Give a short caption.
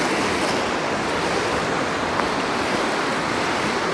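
Steady rush of fast-flowing stream water running over rocks.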